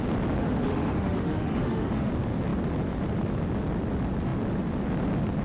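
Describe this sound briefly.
Loud, steady wind rush over the microphone of a small camera riding on a radio-controlled glider in flight.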